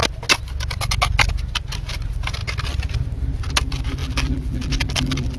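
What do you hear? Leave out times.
A spade scraping and scooping loose, stony soil from the bottom of a dug hole, with many sharp clinks of the blade on bits of rock.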